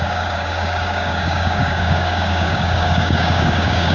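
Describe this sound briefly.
Sonalika tractor's diesel engine running steadily.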